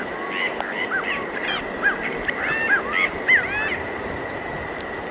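A nightjar calling: a quick, irregular series of short arched notes that stops about three and a half seconds in, over a steady background hiss with a faint steady high tone.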